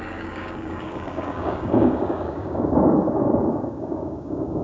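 Thunder rumbling low and deep, swelling about two seconds in and again about a second later.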